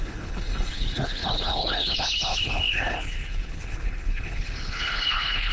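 Wild turkey gobbler gobbling once, a quick rattling call about two seconds long, with songbirds trilling over it.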